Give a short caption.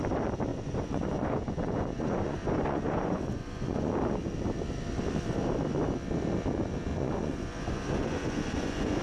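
Wind rushing over a helmet-mounted camera's microphone mixed with a KTM Duke motorcycle's engine at road speed.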